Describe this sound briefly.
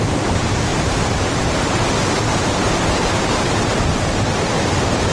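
Ocean surf breaking and washing around the rocks of a beach: a loud, steady rush of water.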